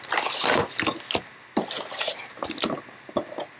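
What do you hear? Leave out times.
Foil wrappers of Panini Donruss Elite basketball card packs crinkling and crackling as the packs are pulled from the hobby box and shuffled by hand.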